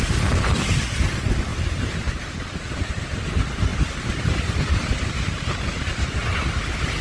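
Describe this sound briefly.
Rough sea surf.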